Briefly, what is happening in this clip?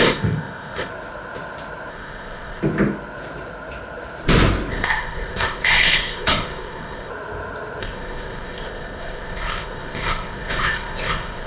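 Table knife scraping a spread out of a glass jar and smearing it over fried bread slices on a wooden cutting board, in many short scraping strokes, with scattered clicks of the jar and utensils and a few louder knocks on the wooden board.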